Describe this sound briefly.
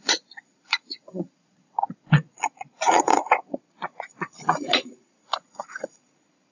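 Irregular clicking and tapping of computer keyboards and mice.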